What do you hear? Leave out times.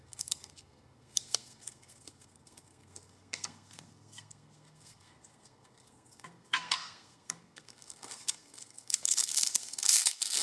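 Trading cards being handled, with scattered small clicks and snaps as they are pulled apart.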